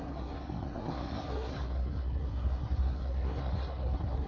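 Fishing boat underway at sea: a steady low engine rumble under the rush of water and wind buffeting the microphone.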